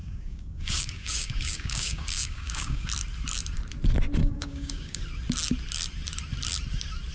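Spinning reel being cranked to retrieve line, its gears clicking steadily about four times a second, starting about half a second in. A loud knock comes near the middle.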